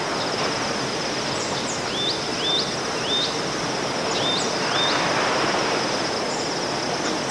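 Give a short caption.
Tropical dawn ambience.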